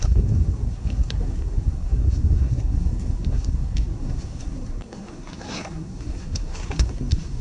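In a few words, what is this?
wind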